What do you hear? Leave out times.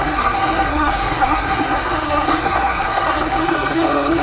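Electric motors of Autolift motorhome stabilizer legs running with a steady whine as the legs lower toward the ground.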